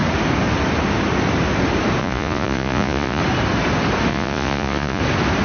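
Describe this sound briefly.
Muddy floodwater rushing through turbulent rapids below a dam: a loud, steady roar of water.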